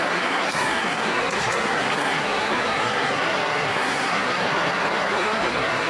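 Shallow river running over a bed of rounded stones: a steady, even rush of flowing water.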